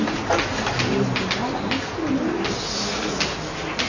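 Scattered sharp taps of writing on a board, over a faint, low murmur in the room.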